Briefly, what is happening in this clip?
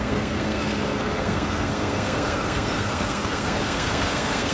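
Double-stack intermodal well cars rolling past close by: a steady, loud rumble of steel wheels on rail with rhythmic clickety-clack.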